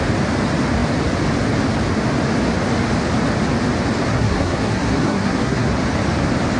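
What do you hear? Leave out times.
The Bad Gastein waterfall, a steep mountain cascade, rushing steadily at full flow: a loud, even wash of white water with no break.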